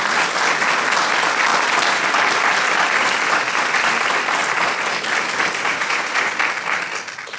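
Audience applauding: steady clapping from many hands that tapers off and stops near the end.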